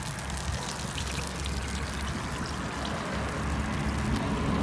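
Fat sizzling and crackling in the hot baking tray under a freshly roasted goose: a steady hiss dotted with fine crackles.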